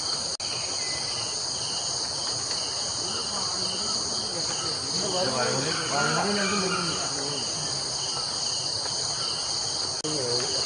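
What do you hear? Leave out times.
Steady, shrill drone of a forest insect chorus in several high bands.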